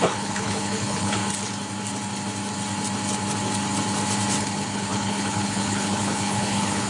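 Metal shaper's electric motor running with a steady hum, with a few faint scratches of a brush sweeping metal chips off the freshly cut workpiece.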